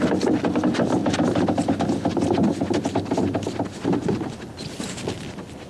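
Ice boat runners scraping and chattering over rough lake ice as the boat is pushed off and picks up speed: a rapid rattling clatter that fades away over the last couple of seconds as the boat sails off.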